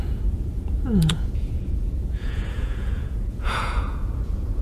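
A man's breathing and sighs: a short falling hum about a second in, then two breathy exhales, over a steady low rumble.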